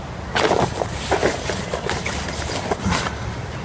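Small plastic food containers and packaging being handled on a stone bench: light knocks and rustles in several short clusters.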